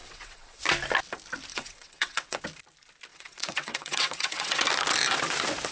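Wooden boards knocking and clattering as a wooden outhouse is pulled apart: a few sharp knocks about half a second in, then a stretch of rustling, scraping noise near the end.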